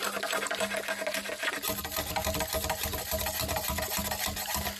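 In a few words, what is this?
water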